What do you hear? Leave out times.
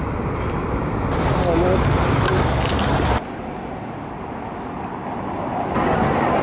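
City street sound outdoors: traffic and passers-by over a low rumble, with indistinct voices.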